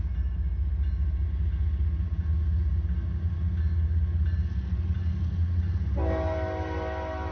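CSX GE ES44AH diesel locomotive running with a heavy, steady low rumble as it approaches with its autorack train. About six seconds in, it gives one blast of its multi-note air horn, lasting about a second and a half.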